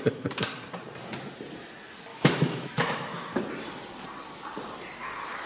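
Crickets chirping in a steady pulsed rhythm, about three chirps a second, through the second half. A few knocks and footsteps on a hard floor come earlier as a man gets up from his seat and walks.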